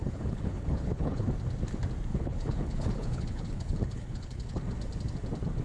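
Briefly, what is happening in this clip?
Vehicle driving on a gravel dirt road: a steady low rumble of tyres and engine, with a continuous scatter of crackles from stones under the tyres and wind noise on the microphone.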